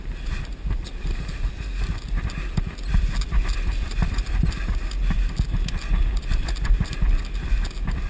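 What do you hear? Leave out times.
Mountain bike rolling fast over a bumpy dirt trail: tyres and frame rattling and knocking irregularly over the ruts and roots, under a low wind rumble on the microphone.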